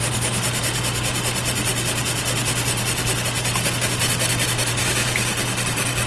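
Caran d'Ache Full Blender pencil rubbing quickly back and forth over layered colored pencil on paper: a faint, even scratching of short strokes, with a low steady hum underneath.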